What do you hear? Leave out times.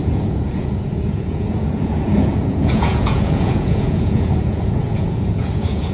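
Hitachi ZX1000K high-reach demolition excavator's diesel engine running steadily under load with a low drone, and scattered sharp metal cracks and clanks from its shear attachment working steel.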